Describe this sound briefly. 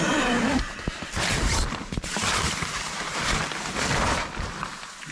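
A tent zipper being pulled in several rasping strokes.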